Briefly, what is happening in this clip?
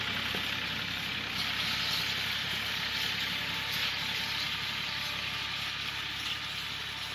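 Massey Ferguson 260 tractor's diesel engine running steadily while pulling a disc harrow through dry, ploughed soil.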